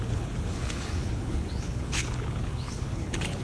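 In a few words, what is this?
animal call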